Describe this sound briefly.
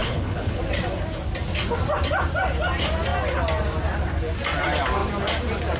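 Ribeye steaks searing over direct charcoal fire on a kettle grill, with a faint sizzle and several sharp clicks of metal tongs as the steaks are turned, under background voices chattering.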